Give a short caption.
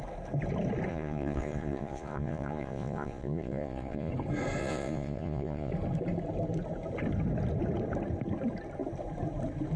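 A scuba diver breathing through a regulator underwater.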